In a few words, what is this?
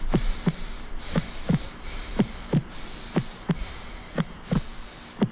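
music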